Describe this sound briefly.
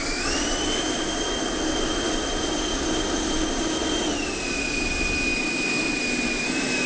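Twin electric ducted fans of a large RC airliner model running with a high whine, the pitch stepping up and down as the throttle changes.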